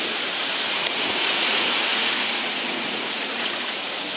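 Shallow surf washing and swirling over the sand at the water's edge, swelling about one and a half seconds in and easing off again, with one brief knock near the end.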